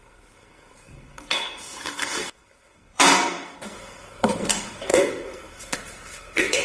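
A series of about six sharp knocks and clunks as a large plastic bottle and a plastic salt jar are handled and set down on a wooden workbench, the loudest about two and a half seconds in.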